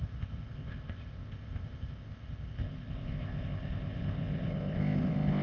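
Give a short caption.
Quad bike (ATV) engine running at low revs.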